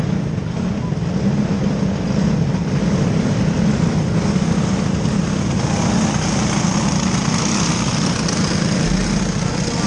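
Engines of small winged dirt-track sprint cars running steadily as the field circles the oval, growing louder as cars come past near the end. The yellow flag is out, so the field is under caution.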